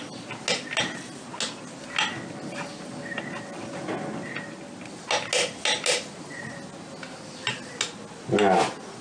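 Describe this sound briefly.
Steel gears and shafts of a lathe apron gearbox clinking and clicking as they are handled and fitted together by hand.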